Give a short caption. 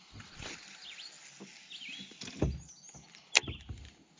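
Birds chirping and singing over and over in short, quick phrases, with a few brief knocks and bumps in between.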